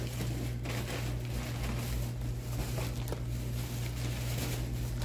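Plastic shopping bag and packaging rustling and crinkling as items are dug out of the bag by hand, with scattered small clicks, over a steady low hum.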